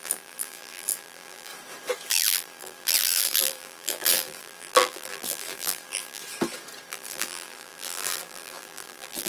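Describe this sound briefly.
Irregular metal clicks, taps and scraping as a graphics card's bracket is fitted and screwed onto a mining rig's metal mount bar.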